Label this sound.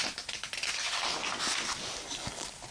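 page turning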